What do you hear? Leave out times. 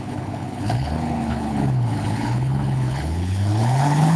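A flat-fender Jeep rock crawler's engine pulling under load as it climbs a near-vertical rock chute.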